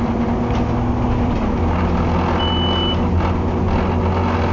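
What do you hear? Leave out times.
Interior of a 2009 Scania Omnicity single-deck bus under way: the diesel engine and drivetrain run with a steady rumble.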